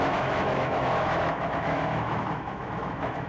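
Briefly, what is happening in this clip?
Mobile wood chipper's 41 hp petrol engine running steadily while branches are fed in and chipped.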